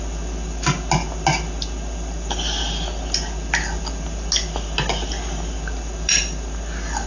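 A small spoon clicking and scraping against a metal bowl of cereal and milk, in a scattering of sharp ticks, with one louder clink about two-thirds of the way through.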